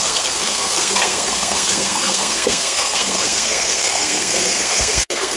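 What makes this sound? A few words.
stream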